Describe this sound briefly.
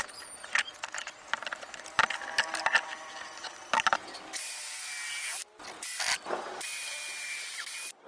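Wooden boards and metal clamps handled on a wooden table: a run of knocks, taps and clicks.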